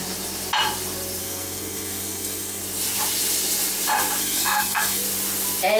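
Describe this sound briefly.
Butter sizzling on a hot flat griddle (tawa) as a spoon spreads it, a steady low sizzle.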